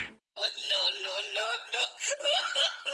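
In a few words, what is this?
whack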